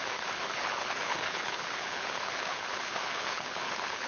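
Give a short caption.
Heavy rain pouring steadily, drumming on an umbrella held over the camera.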